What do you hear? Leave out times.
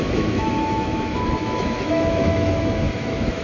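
JR 205 series electric commuter train running past close by, its wheels running on the rails in a continuous rumble. Short, steady high whining tones come and go at several different pitches throughout.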